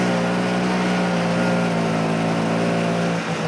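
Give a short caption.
Snowmobile engine running steadily while riding along a snow trail.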